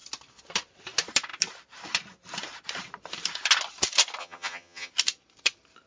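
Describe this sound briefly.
Thin flattened aluminum drink-can sheet crinkling and crackling as it is handled and shifted about, in an uneven run of sharp clicks and rustles.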